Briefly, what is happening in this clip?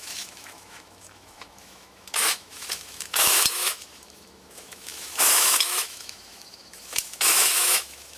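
Battery-powered Black & Decker Alligator lopper chainsaw cutting through dead branches: the chain motor runs in bursts.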